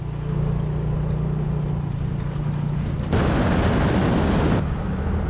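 Motorbike being ridden, its engine running steadily under rumbling wind noise. About three seconds in, a louder rush of wind noise comes in and cuts off a second and a half later.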